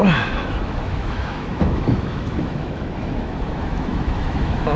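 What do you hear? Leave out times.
Wind buffeting the microphone over choppy open water.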